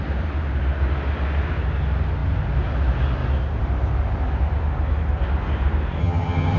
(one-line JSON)
{"title": "Jacksons Ln, Scarborough, UK - olivers mount road racing 2021 ...", "date": "2021-05-22 12:25:00", "description": "bob smith spring cup ... twins group B qualifying ... luhd pm-01 mics to zoom h5 ...", "latitude": "54.27", "longitude": "-0.41", "altitude": "144", "timezone": "Europe/London"}